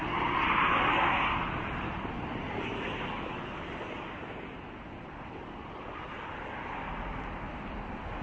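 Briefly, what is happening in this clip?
Road traffic: several cars passing one after another on the adjacent road, each swelling and fading.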